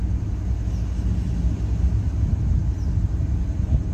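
Steady low rumble of a car idling, heard from inside the cabin.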